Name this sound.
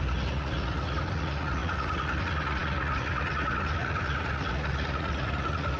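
engine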